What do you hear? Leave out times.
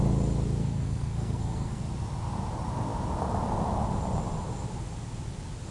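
Small electric FPV aircraft in low flight, heard from its onboard camera microphone.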